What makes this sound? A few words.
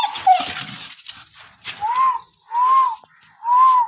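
dog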